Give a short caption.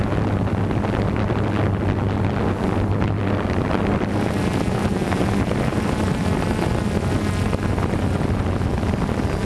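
DJI Phantom 2 quadcopter's electric motors and propellers buzzing steadily, heard up close from the GoPro mounted on the drone, with wind rushing over the microphone.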